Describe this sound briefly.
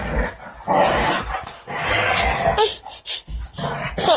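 Two pit bull-type dogs play-fighting and growling, mixed with a baby's bursts of laughter.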